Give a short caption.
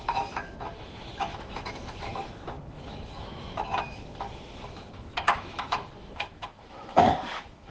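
Metal hand tools, a socket and a flathead screwdriver, clinking and scraping against the tractor's engine while a heater-hose fitting is worked loose of an electrical connector and tightened. Irregular light clicks and taps.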